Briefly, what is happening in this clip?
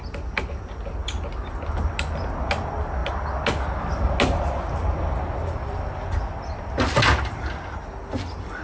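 Irregular knocks and clunks of timber and hardware being handled on a wooden deck frame.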